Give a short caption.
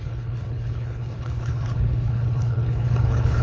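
Chinese-built CRRC Qishuyan diesel-electric locomotive hauling a passenger train, its engine's low, steady drone growing louder as it approaches.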